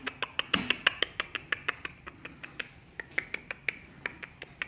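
Rapid, evenly spaced sharp clicks, about six a second, with a brief rustle about a second in.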